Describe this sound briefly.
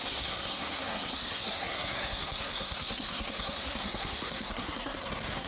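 Homemade engine-driven circular saw bench ripping teak: the engine runs steadily under load while the big blade hisses through the wood.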